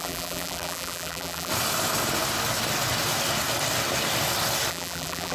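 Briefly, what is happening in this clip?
Carrots cooking in a milk-and-sugar syrup boiled down thick in an aluminium kadai, sizzling and bubbling steadily. A wooden spoon stirs and scrapes the pan in several swells, with a few sharp clicks against the metal.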